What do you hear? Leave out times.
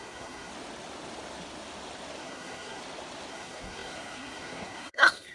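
The Hoh River rushing, a steady even noise.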